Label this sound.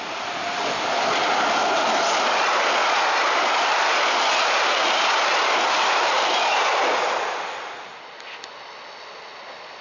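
passenger train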